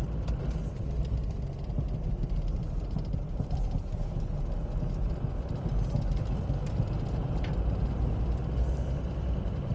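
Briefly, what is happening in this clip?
Toyota 12H-T 4.0-litre turbo-diesel straight-six of a Land Cruiser HJ61 running as the truck drives slowly, heard from inside the cab: a steady, low, tractor-like rumble.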